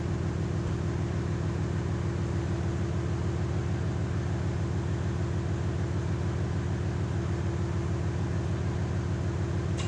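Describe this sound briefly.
A pickup truck's engine idling steadily, running as the donor vehicle to charge a dead truck battery through jumper cables.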